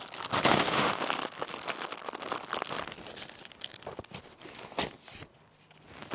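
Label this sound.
plastic bag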